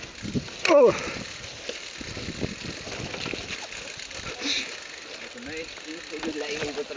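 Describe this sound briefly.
Mountain bike ridden over a rough dirt trail: uneven tyre rumble with scattered knocks and rattles from the bike.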